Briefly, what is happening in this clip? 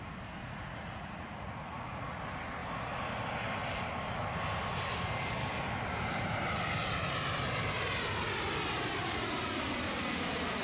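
British Airways Airbus A319 jet airliner on final approach, its engine noise growing louder as it comes in and passes low overhead.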